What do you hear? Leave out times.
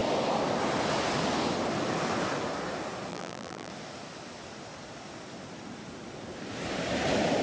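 Ocean surf breaking on a sandy beach.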